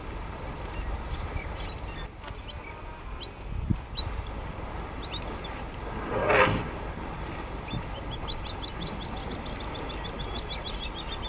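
Wild birds calling: a run of short whistled calls in the first half, a louder harsh call a little past the middle, and a quick falling trill later on. Low wind rumble on the microphone underneath.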